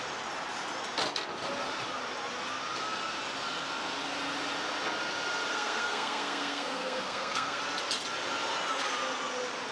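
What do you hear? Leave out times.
Car-hauler truck running steadily, with a faint wavering whine and a few sharp clanks.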